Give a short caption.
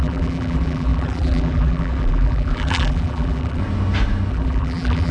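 Excavator's diesel engine running steadily, heard from inside the cab.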